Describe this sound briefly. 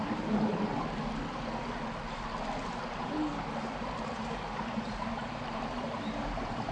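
Steady rushing, water-like background noise.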